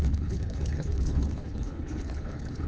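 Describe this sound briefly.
Fixed-gear bicycle riding over wet cobblestones: tyre noise with a steady low rumble and frequent small rattles and knocks from the bumpy surface.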